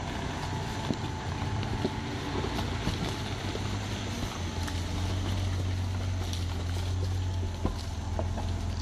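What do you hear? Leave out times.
Toyota Land Cruiser 80-series engine running at low revs as the 4x4 crawls over loose rocks, with a few sharp knocks of stones under the tyres.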